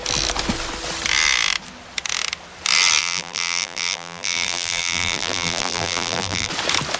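Fishing reel ratcheting as line is wound in or run out, in short bursts that start and stop abruptly, then running on steadily from about four and a half seconds in.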